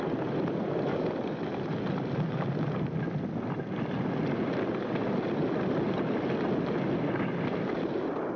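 A volcanic eruption: a steady, rushing roar with a crackling texture.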